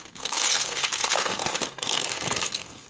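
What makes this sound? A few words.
card wrapper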